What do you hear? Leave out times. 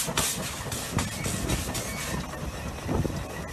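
Case 150 steam traction engine moving off under load.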